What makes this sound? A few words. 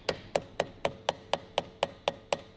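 hammer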